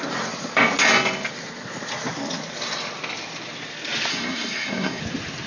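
Handheld rustling and handling noise, with one sharp knock about half a second in that rings briefly.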